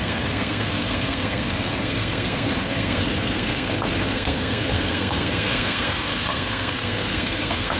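Diced tomato and onion sizzling in oil in a nonstick frying pan, a steady hiss. A wooden spoon stirs the pan, with a few light clicks against it in the second half.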